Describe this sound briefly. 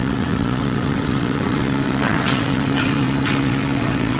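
Steady low hum of an idling vehicle engine on a city street, with a few short clicks.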